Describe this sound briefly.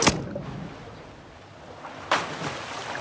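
Sea water splashing and sloshing, with three sudden louder splashes.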